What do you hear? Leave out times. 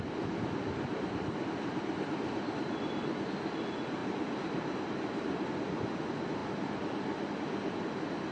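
E721 series electric train standing at the platform, its onboard equipment running with a steady, even rushing hum.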